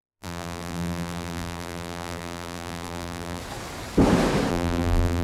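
Steady rain begins about half a second in. About four seconds in, a sudden loud clap of thunder breaks in and rumbles on over the rain.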